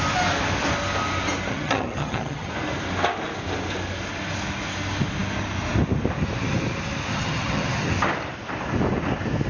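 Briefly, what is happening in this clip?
Heavy diesel construction machinery, a Cat wheel loader, running at work.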